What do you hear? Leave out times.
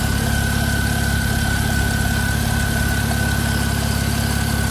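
BMW 335i's turbocharged inline-six engine idling steadily.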